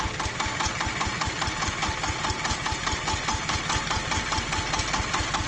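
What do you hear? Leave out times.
Engine of a homemade farm tractor running steadily at idle with a rapid, even knocking beat.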